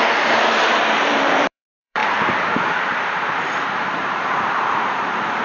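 Car driving past on the road, a loud steady tyre-and-engine noise, followed by steady road traffic noise. The sound drops out completely for a moment about one and a half seconds in.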